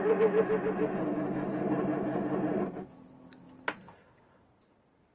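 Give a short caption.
MN-80 small lathe running while a knurling tool rolls a knurl into a brass nut: a hum that wavers rapidly in pitch.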